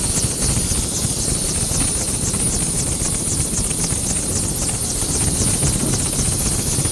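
Bell 407 helicopter running on the ground: its turbine engine gives a steady high whine over the continuous low, rapidly pulsing rumble of the turning rotor.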